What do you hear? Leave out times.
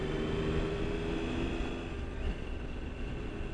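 Motorcycle engine running at road speed under a dense low rumble of wind and road noise.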